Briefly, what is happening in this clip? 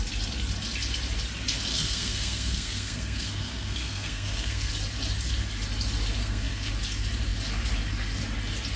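Tap water running steadily from a gooseneck faucet into a basin, splashing as the client's feet are rinsed under it.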